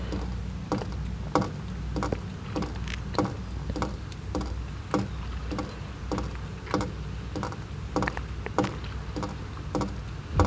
Sveio, Norwegen - Norway, Kjekse, cottage, down spout
At a wooden cottage in the small bay Kjekse. The sound of water dripping down the down spout of the house.
international sound scapes - topographic field recordings and social ambiences